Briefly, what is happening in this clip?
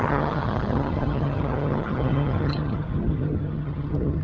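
Steady road and traffic noise from a car driving through city streets.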